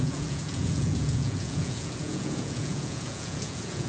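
Thunder rumbling low and continuously over steady rain, easing a little after the first second.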